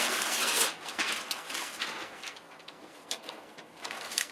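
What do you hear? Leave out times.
Masking paper rustling and crinkling and masking tape being peeled off a freshly spray-painted wing surface: a run of small clicks and crackles, with two longer, louder stretches of rustling.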